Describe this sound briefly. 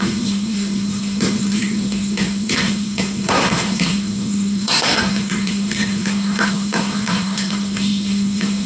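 A spoon stirring wet minced pork in a glass baking dish.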